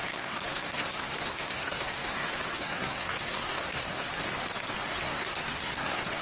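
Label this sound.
rain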